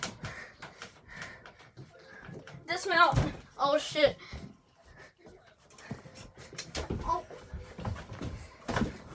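Irregular knocks and thumps of a child's feet and hands hitting the floor, furniture and wall as he runs and climbs an improvised indoor obstacle course, heaviest near the end as he scrambles up the wall. A child's voice calls out briefly about two and a half seconds in.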